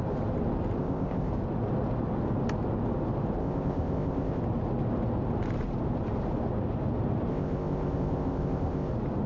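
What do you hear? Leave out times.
Steady low rumble of a Chevrolet Suburban driving at road speed, engine and tyre noise heard from inside the cab.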